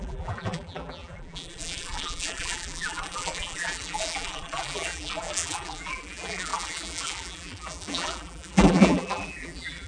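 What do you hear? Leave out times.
Tap water running into a kitchen sink while dishes are washed by hand.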